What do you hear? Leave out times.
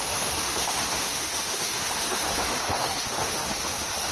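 Ocean surf breaking and washing over the shore in a continuous rush that swells with each wave, with wind buffeting the microphone.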